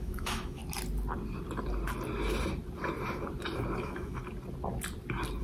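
Soft, faint chewing of a mouthful of rice with stewed aubergine and dried fish, with scattered small wet mouth clicks.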